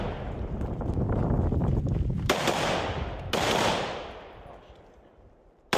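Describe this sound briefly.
Separate gunshots.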